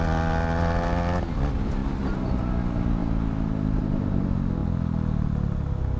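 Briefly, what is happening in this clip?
Hero Xpulse 200's single-cylinder engine pulling under throttle.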